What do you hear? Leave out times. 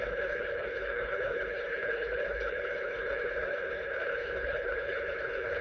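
Hydraulic pump of an RC model excavator running with a steady whine while the boom slowly lowers a scissor lifting clamp, with a few faint clicks.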